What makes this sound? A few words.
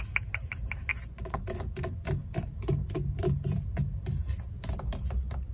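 fingernail tapping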